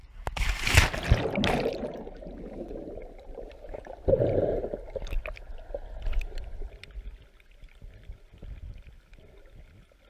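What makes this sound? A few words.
water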